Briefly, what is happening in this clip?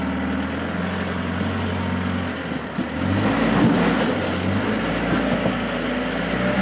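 Land Rover Defender's engine labouring under load as it crawls up a rocky step, the note rising and falling with throttle.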